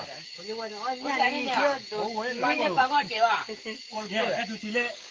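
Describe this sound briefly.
Mostly people talking in short phrases with brief pauses.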